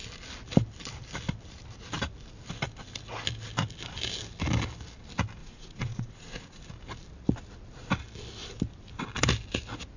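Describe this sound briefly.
Crunchy Cheetos being crushed and ground under the soles of high-heeled sandals on a hard floor: scattered crisp crunches and crackles, with a louder flurry of crunching late on.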